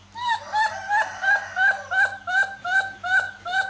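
Newborn baby macaque crying: a rapid, rhythmic run of about ten short, high calls, roughly three a second, starting about half a second in.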